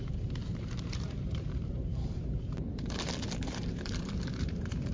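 Plastic instant-ramen packets crinkling as they are pulled off a shelf and handled, with a cluster of crinkles about three seconds in, over a steady low rumble.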